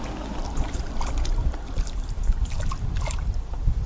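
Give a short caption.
Shallow stream water splashing and sloshing in short bursts as a small hooked trout is drawn in and reached for by hand, over a low steady rumble.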